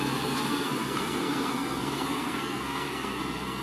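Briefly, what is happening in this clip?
JCB 3DX backhoe loader's diesel engine working under load as the front bucket pushes and carries soil.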